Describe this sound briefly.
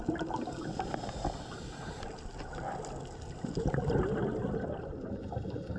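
Scuba diver breathing through a regulator underwater.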